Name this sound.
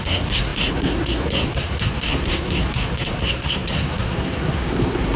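drill chuck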